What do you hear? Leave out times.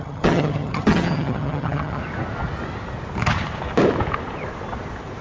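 Aerial firework shells bursting overhead: a series of sudden booms, about eight, some in close pairs, each trailing off in an echo.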